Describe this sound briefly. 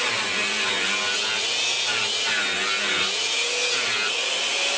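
Angle grinder with a thin cut-off disc cutting through a block of aluminium, its pitch wavering under load.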